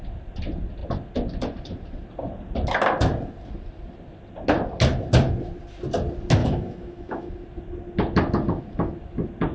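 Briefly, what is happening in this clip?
Table football being played: irregular hard knocks and clacks of the ball struck by the plastic players and the rods being worked, with a few much louder shots.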